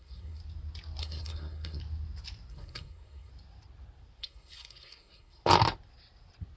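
Hands handling and trimming thin leather pieces on a cutting mat: soft rubbing and crinkling with scattered small clicks, and one short, louder rustle about five and a half seconds in.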